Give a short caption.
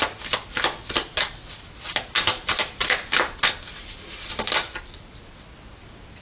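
A deck of oracle cards being shuffled by hand.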